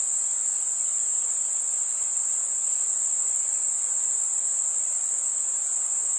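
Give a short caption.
A steady, high-pitched chorus of crickets that goes on without a break.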